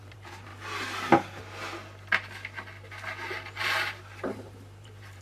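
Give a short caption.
Cord being threaded and drawn through holes drilled in the wooden corner posts of a slatted wooden drawer frame: rubbing swishes of the cord against the wood and scattered light knocks of the wooden frame.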